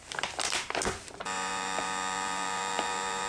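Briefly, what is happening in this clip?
Small USB-powered electric vacuum pump, screwed onto a storage bag's valve, running with a steady whine as it draws the air out of the bag.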